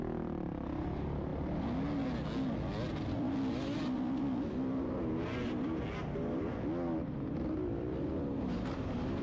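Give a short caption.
Enduro dirt bike engine heard from the rider's own bike, running continuously with its pitch rising and falling under throttle over rough trail.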